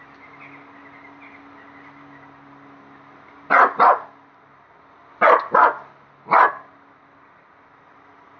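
Small dog barking in short, sharp barks: two quick barks, then two more, then one, fearful barking at a feather on the ground.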